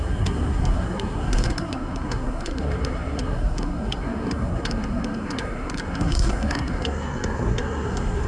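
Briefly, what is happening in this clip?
Steady low road and engine rumble inside a moving car, picked up by a dashcam.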